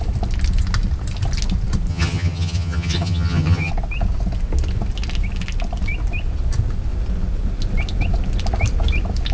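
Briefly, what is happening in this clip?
Baby chicks and ducklings peeping softly now and then in short rising chirps, with scattered light ticks and taps from their feet and beaks. A steady low hum from the brooder heater and wind on the steel barn runs underneath.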